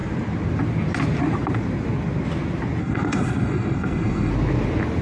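Practice axes striking each other in sparring: a sharp knock about a second in, a quick double knock past halfway, and a few fainter knocks. A steady low city rumble runs underneath.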